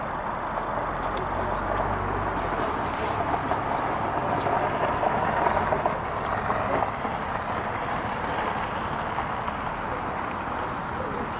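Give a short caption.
Indistinct murmur of voices over a steady outdoor noise.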